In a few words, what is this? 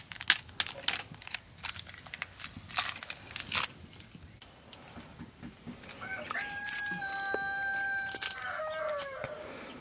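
rooster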